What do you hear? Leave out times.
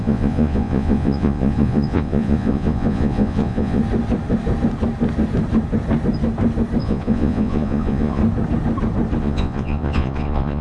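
Running noise of a narrow-gauge Bagnall 0-4-0 saddle tank steam locomotive climbing a grade: a steady, rhythmic clatter of wheels on rail.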